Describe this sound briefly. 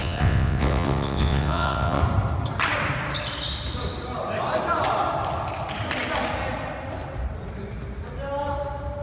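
A basketball bouncing repeatedly on a hardwood gymnasium floor during play, with players' shouts and calls scattered through, in a large hall.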